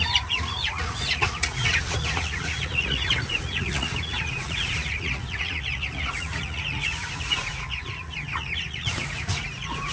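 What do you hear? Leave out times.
A flock of chickens clucking without a break, many birds calling over one another. A few low thumps cut in.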